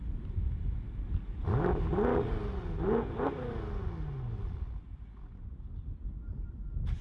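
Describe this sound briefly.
BMW M5 F10's 4.4-litre twin-turbo V8 through its quad exhaust.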